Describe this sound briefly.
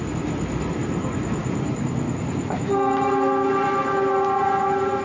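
A heavy vehicle passing, its rumble pulsing and growing louder.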